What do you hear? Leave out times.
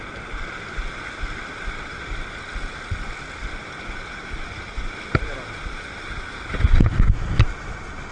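Fast mountain stream rushing over rocks, a steady wash of water throughout. Scattered short knocks and thumps sit on top of it.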